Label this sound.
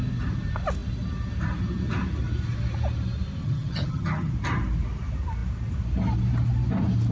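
chicken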